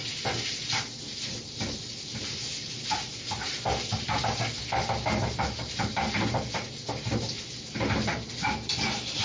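Rice and scrambled eggs frying in butter in a pan, sizzling steadily, with a utensil scraping and clicking against the pan as it is stirred, the clicks coming thicker from about three and a half seconds in.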